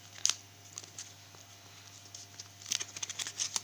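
Small clicks and plastic crinkling as trading cards in plastic sleeve pages of a ring binder are handled, sparse at first and busier near the end.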